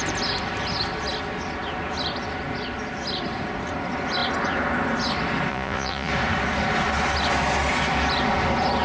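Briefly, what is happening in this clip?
A narrowboat's diesel engine running steadily, with birds chirping over it.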